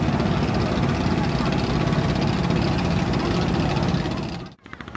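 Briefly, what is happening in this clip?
Single-engine river trawler's engine running at a rapid, even chugging beat as the boat is under way.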